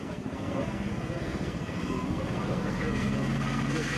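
A vehicle engine running steadily close by, growing louder through these seconds, with voices talking over it.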